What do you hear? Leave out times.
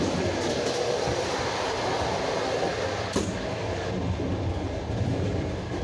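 Passenger railway carriage running along the track, a steady rumble of wheels on rails heard from inside the car, with a couple of sharp knocks along the way.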